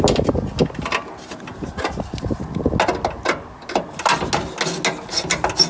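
Screwdriver tightening the set screw of a meter base's ground lug onto a bare copper wire, with the wire being seated in the lug: many irregular small metal clicks and scrapes.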